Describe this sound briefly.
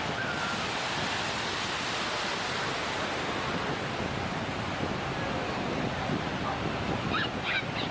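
Ocean surf breaking and washing through the shallows, with wind on the microphone.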